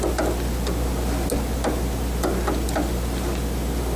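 Small irregular clicks and taps of fingers working the printhead wiper's retaining tabs inside a Roland BN-20 printer, one sharper click about one and a half seconds in, over a steady low hum.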